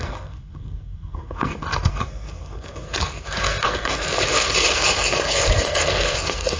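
A few light clicks of a small paperboard box being handled, then from about three seconds in a continuous crinkling rustle of packaging being handled, growing louder.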